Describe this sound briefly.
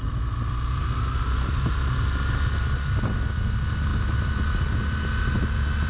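BMW R1200GS flat-twin engine running while riding.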